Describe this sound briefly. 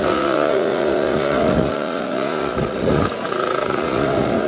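Lambretta scooter's two-stroke single-cylinder engine being ridden at low speed, its pitch rising and falling over and over as the throttle is opened and closed.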